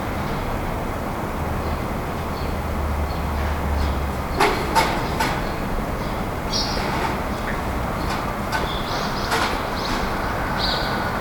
Tokyo, Kanda Jinbocho, hotel Villa Fontaine - morning sounds out of the window
early morning sounds recorded out of the window of the hotel. mainly garbage man and small restaurants owners cleaning the street, delivery trucks passing pay. very characteristic cawing in the very distance.
北葛飾郡, 日本, 27 March 2013